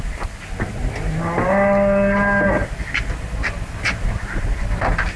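A cow moos once, a single drawn-out call lasting about a second and a half, rising slightly at the start and then held steady. A few sharp knocks follow in the second half.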